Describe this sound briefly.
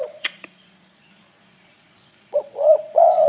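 Spotted dove cooing.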